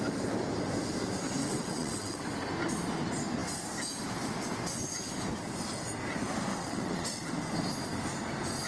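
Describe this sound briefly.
Intermodal freight train's cars rolling past on the rails: a steady rumble of wheels on track, with short high wheel squeals now and then.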